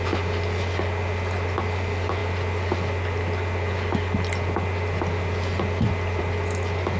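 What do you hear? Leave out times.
A man chewing and biting soft food, potato, close to the microphone: scattered small mouth clicks over a steady low hum.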